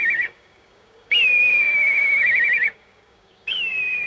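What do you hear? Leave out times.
Eagle cries.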